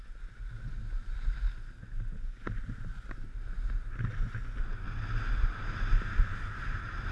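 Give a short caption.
Skis sliding and scraping over packed snow with a steady hiss, and wind buffeting the action camera's microphone with a low rumble.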